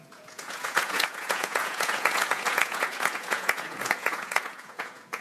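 Theatre audience applauding, building up about a second in and dying away near the end.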